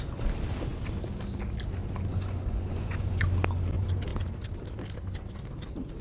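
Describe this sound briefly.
Close-miked eating sounds of people eating rice and fried seafood with their hands: chewing, wet lip smacks and sharp mouth clicks, with an occasional crunch, over a low steady hum.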